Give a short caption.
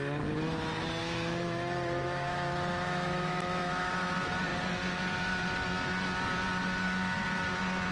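Snowmobile engine running under way on a trail, holding a steady pitch for long stretches, with throttle changes.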